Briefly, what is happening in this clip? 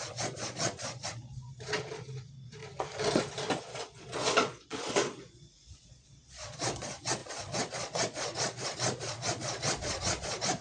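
Hand pruning saw cutting through a branch of a walikukun (Schoutenia ovata) bonsai: steady, even back-and-forth strokes of the blade in the wood, stopping briefly a few times.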